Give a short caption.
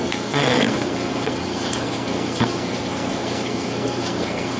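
Reef aquarium water trickling and splashing over a steady low hum, as its circulation runs.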